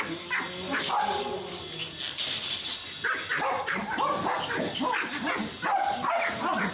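Several Pomeranian puppies yapping and barking over one another in short, overlapping yaps, busier from about halfway through.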